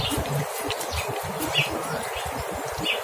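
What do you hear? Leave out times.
Outdoor ambience.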